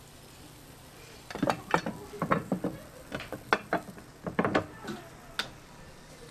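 A quick run of metal clanks and knocks, about a dozen over some four seconds, as the lids and handles of a row of cast-iron waffle irons are swung open and shut.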